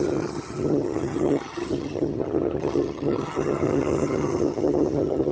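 Wind buffeting the microphone in uneven gusts: a rough, fluttering rumble that rises and falls.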